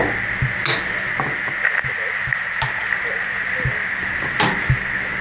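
Sparse kitchen knocks and clicks: a thud just as pounding with a stone mortar and pestle stops, a sharp ringing clink about a second in, then a few light taps as a cutting board is handled on a wooden counter. A faint steady high whine runs underneath.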